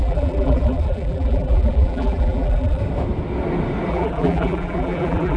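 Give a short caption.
Eizan Railway electric train running, heard from inside the carriage.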